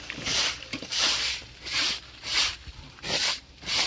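Rhythmic scraping or swishing strokes, about three every two seconds, evenly paced like a hand working back and forth over a surface.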